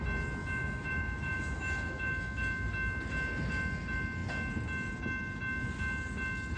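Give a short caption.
Double-stack intermodal train's well cars rolling past: a steady low rumble of steel wheels on rail, with a steady high-pitched ringing tone held over it.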